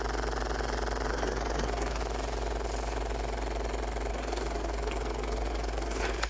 Sound effects > Objects / House appliances
A massager turning on, running at low speed and turning off. Quiet purring motor.